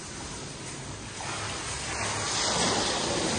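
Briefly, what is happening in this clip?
Thunderstorm.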